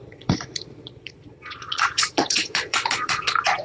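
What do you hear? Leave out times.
Kittens chewing wet cat food from a plate close to the microphone: short bouts of quick, wet chewing clicks.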